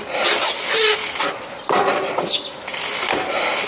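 An ICE Vortex recumbent trike pulling away with its handbrake still on: four sharp clicks and knocks over a low rattle, the loudest about two seconds in and near the end.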